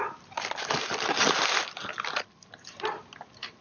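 Crinkly plastic snack bag of Goldfish crackers being handled, a run of crackly rustling that fades out about two and a half seconds in and returns briefly near the end.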